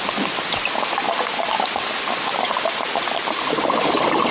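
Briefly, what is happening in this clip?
Scuba diver's breathing heard underwater through the camera housing.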